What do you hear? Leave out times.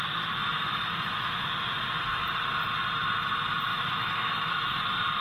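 Steady, even background hiss with no distinct events standing out.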